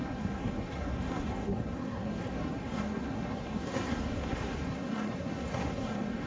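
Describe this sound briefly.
Motorboat engine running steadily under way, with water rushing and splashing against the hull and wind on the microphone.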